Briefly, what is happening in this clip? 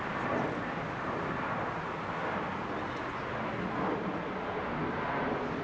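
Jet airliner engines running, a loud steady rush that swells slightly.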